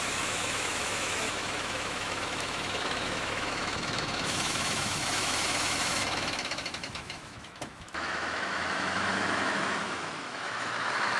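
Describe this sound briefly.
Scania R620 truck's V8 diesel engine running.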